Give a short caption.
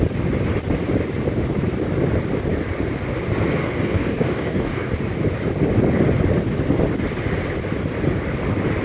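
Rough, choppy sea surging and breaking against a concrete sea wall, with strong wind buffeting the microphone.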